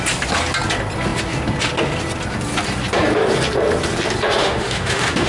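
Irregular footsteps and handling knocks of someone walking on concrete with the camera in hand, with a faint pitched sound briefly near the middle.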